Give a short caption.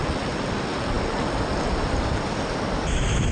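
River water rushing past a whitewater kayak on the Rio Grande running high: a steady wash of moving water.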